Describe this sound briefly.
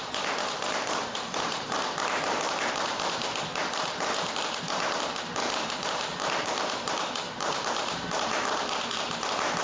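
A long string of firecrackers going off in a dense, rapid, continuous crackle of sharp pops.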